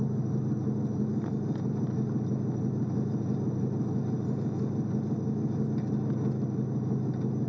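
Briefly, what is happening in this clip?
Miniature railway locomotive built in the outline of a BR Class 20 diesel, running along the track: a steady engine drone over the rumble and clatter of its wheels on the rails.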